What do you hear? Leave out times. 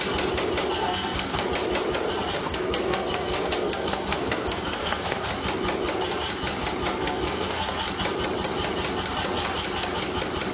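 Power hammer running and striking a red-hot round steel bar in rapid, steady blows, drawing the bar out to a point.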